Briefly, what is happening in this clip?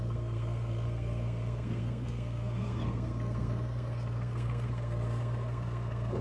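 Diesel tractor engines idling, a steady low hum.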